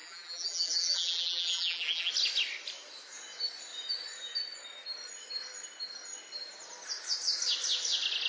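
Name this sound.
bird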